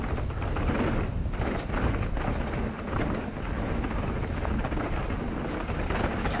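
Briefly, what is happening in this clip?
Mountain bike riding down a trail.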